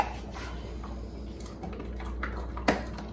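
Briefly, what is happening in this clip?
A few faint clicks and taps from a dog moving about on a hard floor while sniffing at dental chews.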